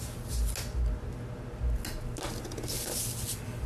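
A clear plastic ruler being set down and moved across a paper planner page: a few light clicks and taps, with soft dull bumps against the desk.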